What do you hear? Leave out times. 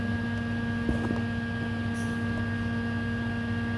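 Steady electrical hum made of several held tones.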